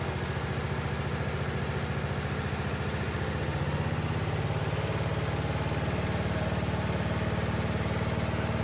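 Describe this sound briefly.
Briggs & Stratton rear engine of a Jacobsen Homelite lawn tractor running steadily at mid throttle, just after a warm start.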